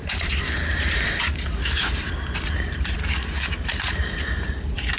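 Product packaging of a small liquid eyeshadow being handled and opened by hand: scattered light clicks, rustles and tearing.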